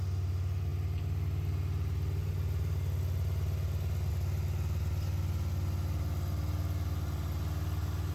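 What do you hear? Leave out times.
Honda VFR800X Crossrunner's V4 engine idling steadily through an Akrapovic aftermarket exhaust.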